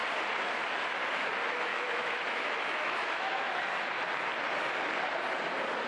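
A large audience applauding steadily, with dense, continuous clapping throughout.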